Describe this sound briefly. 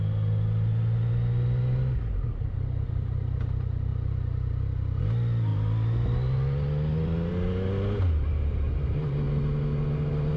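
Yamaha XSR900 inline-three engine on its stock exhaust, with its smooth sewing-machine note, pulling up through the revs several times and dropping back between pulls as the bike is ridden through twisty road. Wind noise runs underneath.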